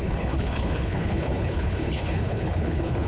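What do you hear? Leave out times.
Freight train of covered hopper cars and tank cars rolling past close by: a loud, steady rumble of steel wheels on the rails.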